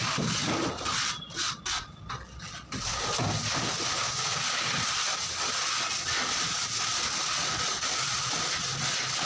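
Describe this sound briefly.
Straight-edge rule scraping and rubbing across freshly applied cement plaster, cutting off the excess mortar to level the wall, in irregular rough strokes with an occasional low knock.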